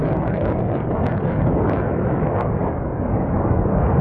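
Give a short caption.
A JASDF F-4EJ Phantom II's twin General Electric J79 turbojets passing by.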